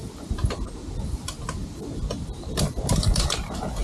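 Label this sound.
fishing gear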